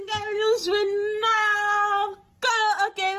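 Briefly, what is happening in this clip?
A woman singing in a high voice, holding long drawn-out notes with short breaks.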